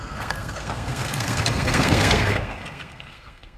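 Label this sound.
rally car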